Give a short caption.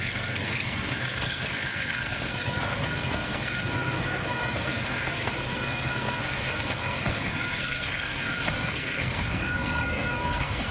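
Freight train wagons rolling past a level crossing, the wheels clicking over the rail joints. Over this, the crossing's warning bell rings without a break.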